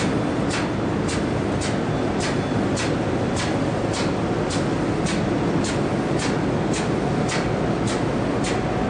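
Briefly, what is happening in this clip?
Steady engine-room machinery noise aboard a container ship.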